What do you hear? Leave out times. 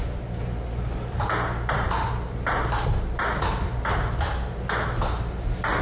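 Table tennis rally: the ball clicking off the paddles and bouncing on the table in quick, irregular taps.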